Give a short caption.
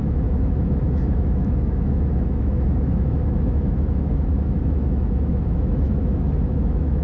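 Steady low rumble of jet engines and rushing air heard inside the passenger cabin of an Airbus A321, climbing shortly after takeoff. The noise holds at one even level with no change.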